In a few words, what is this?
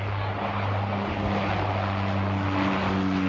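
propeller airplane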